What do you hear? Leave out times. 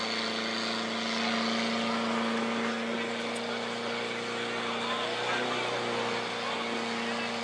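A portable fire pump's engine running flat out at a steady, droning pitch while it drives water through the attack hoses.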